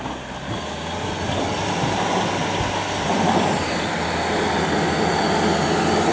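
A 4x4 SUV's engine running under load as it drives through snow, growing steadily louder as it draws near.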